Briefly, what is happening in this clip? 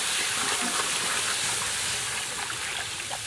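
A stream of water pouring into a large hot aluminium wok of browned pork, hissing and sizzling as it hits the hot metal and fat, with the steady rush of the falling water.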